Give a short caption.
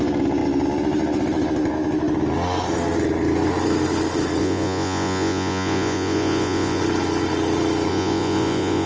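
Two-stroke petrol earth-auger engine, converted to drive a core-cutting bit, running steadily while the bit sits in a stone block.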